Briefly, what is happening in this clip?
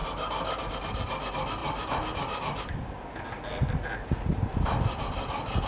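Hand file scraping back and forth on a steel knife blank held in a vise, shaping the handle's finger grooves.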